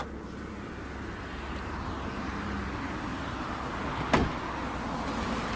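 Steady low outdoor rumble with a faint click just after the start and one sharp thump about four seconds in.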